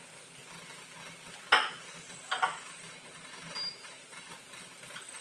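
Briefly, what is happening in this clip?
Steady low hum of a kitchen appliance fan, with two sharp clinks of chopsticks against a dish or pan.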